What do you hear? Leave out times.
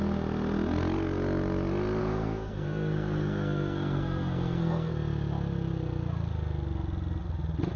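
Honda motorcycle engine heard from the rider's seat while riding.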